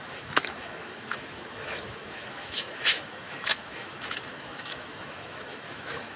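Steady outdoor background hiss with a few sharp clicks and taps at irregular intervals.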